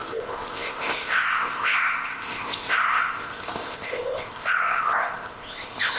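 Dog barking repeatedly, in short barks roughly a second apart.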